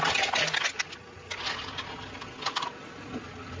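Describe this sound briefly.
A car tyre rolling over and crushing hard plastic toy vehicles.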